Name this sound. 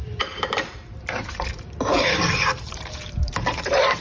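kitchen hum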